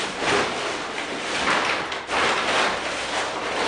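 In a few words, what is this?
wing fabric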